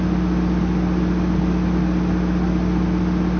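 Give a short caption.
Steady low mechanical hum with a constant tone, unchanging throughout and without knocks or thuds.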